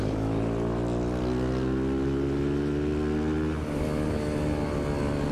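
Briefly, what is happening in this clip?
Honda CG 160 single-cylinder motorcycle engine pulling hard under acceleration.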